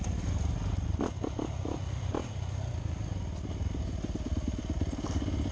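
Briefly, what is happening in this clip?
Dirt bike engine running under changing throttle as it is ridden over a rough dirt trail, with a few sharp knocks and rattles from the bike over bumps.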